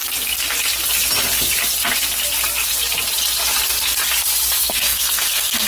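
Black sea bream fillet frying in hot oil in a pan, the oil sizzling steadily with many quick crackles and spits.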